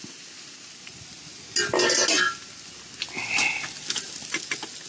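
Pan of fried potatoes and diced onion being stirred with a spatula: a short loud metallic clatter about two seconds in, a brief ringing note about a second later, then light clicks and scrapes.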